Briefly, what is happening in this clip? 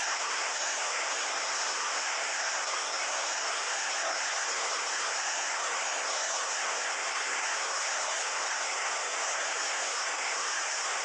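Mountain stream rushing over a small cascade into a rock pool: a steady hiss of running water.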